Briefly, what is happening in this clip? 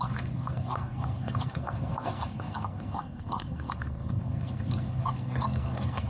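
Baby monkeys sucking milk from feeding bottles.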